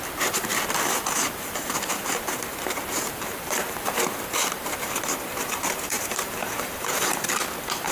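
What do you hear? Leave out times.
Folded paper modules of an origami Bascetta star rustling and crinkling as they are slotted into one another and pressed into place by hand.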